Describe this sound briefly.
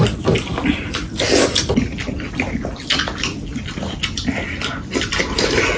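Eating by hand: wet squishing as a hand gathers curry-soaked rice and egg on a steel plate, with chewing and lip smacks, coming as short, uneven sounds.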